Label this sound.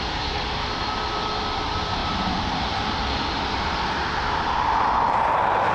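jet engine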